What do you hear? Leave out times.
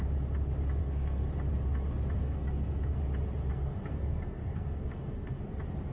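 Steady low drone of a Mercedes-Benz Actros lorry's diesel engine and tyre noise, heard inside the cab while cruising at motorway speed.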